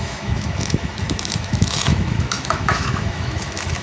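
Plastic mailer wrap of a parcel being handled and torn open by hand: faint rustling and scratching with scattered light clicks, busiest around the middle.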